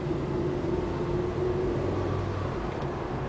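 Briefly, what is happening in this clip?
Car interior noise while driving: a steady engine hum over tyre and road noise, heard from inside the cabin.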